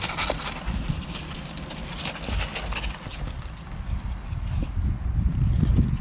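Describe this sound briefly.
Wind rumbling on the microphone, with scattered light scratches and rustles from young rabbits shifting about in a cardboard box.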